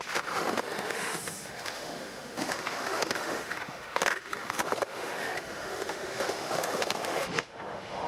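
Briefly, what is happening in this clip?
Skateboard wheels rolling on rough concrete, broken by many sharp wooden clacks as the boards pop, land and hit the ground during tricks.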